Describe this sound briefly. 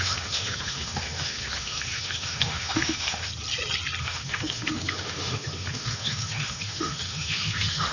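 Water running steadily from a garden hose and splashing over a bonsai and its rock, with a few faint clicks.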